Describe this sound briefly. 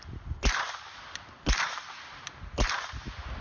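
Five suppressed shots from a CZ P07 9mm pistol fitted with a SilencerCo Hybrid suppressor, firing supersonic 115-grain FMJ rounds.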